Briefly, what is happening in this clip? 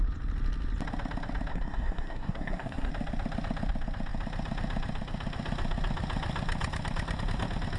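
Single-cylinder diesel engine of a two-wheel hand tractor running steadily under load, a fast, even putter, as it pulls a loaded trailer through a muddy rice field.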